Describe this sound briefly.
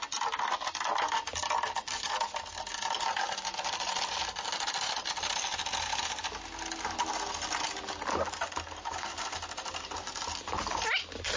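Tension rods being unscrewed by hand from the lugs of a Pearl metal-shell snare drum: a fast, continuous run of light metallic clicking and rattling.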